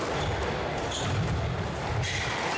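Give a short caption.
Squash rally: the ball smacking off rackets and the court walls again and again, with short high squeaks of shoes on the wooden court floor, over a steady hall noise.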